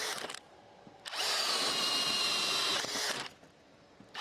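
Hilti Nuron cordless drill boring holes through a stack of wooden boards, running in bursts with a steady high whine. One hole finishes about half a second in, the next is drilled from just over a second to about three seconds, and the drill starts again near the end.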